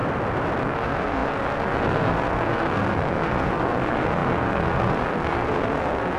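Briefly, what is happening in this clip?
Loud, steady rushing noise at a camera carried along in paramotor flight: airflow on the microphone mixed with the paramotor's engine, with no distinct engine tone standing out.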